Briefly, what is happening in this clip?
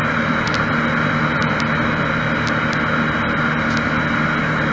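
Cessna 152's four-cylinder Lycoming O-235 engine and propeller droning steadily in flight, heard inside the cockpit.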